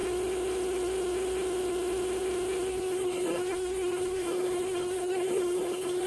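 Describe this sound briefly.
Pneumatic air scribe buzzing steadily at one pitch as its needle stylus chips shale matrix away from fossil fish teeth.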